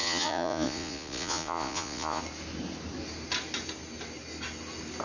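Spoons clinking and scraping on plates and a glass bowl during a meal, a few scattered clicks. A short burst of a person's voice comes in the first second.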